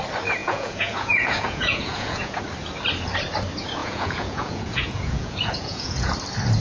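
Wild birds calling: scattered short chirps and whistles from several birds. A low rumble builds up near the end.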